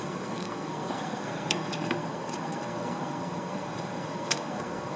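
A few faint, scattered small clicks as the plastic air vane and choke linkage of a Briggs & Stratton engine are handled, over a steady faint hum.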